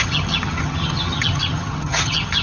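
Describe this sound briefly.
Steel striker scraped down a ferro rod in several short, sharp strokes, striking sparks onto a trioxane fuel bar to light it.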